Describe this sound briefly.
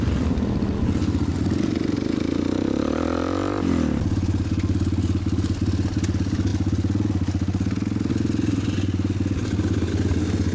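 Kayo pit bike's single-cylinder engine running under way, its pitch rising and falling as the throttle opens and closes.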